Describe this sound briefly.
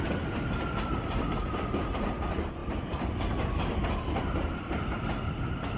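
New York City subway train running on an elevated steel line.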